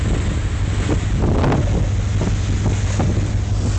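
Wind buffeting the microphone on a boat, loud, over a constant low rumble.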